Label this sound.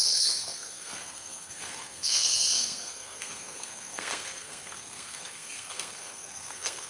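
bird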